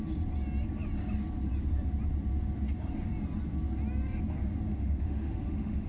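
Cabin sound of a Boeing 777-300ER taxiing: a steady low rumble from its GE90 engines at low power and the rolling airframe, with a faint steady whine. Faint voices sit under it.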